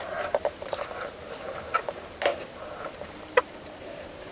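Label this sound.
plate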